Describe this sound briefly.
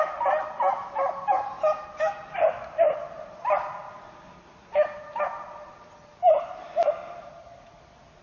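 A pack of beagles baying as they work a rabbit's scent.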